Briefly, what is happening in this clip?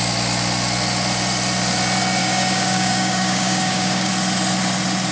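Kioti CK35 compact tractor's diesel engine running steadily under load, driving a tractor-mounted chain trencher that is cutting through soil. The sound holds even throughout.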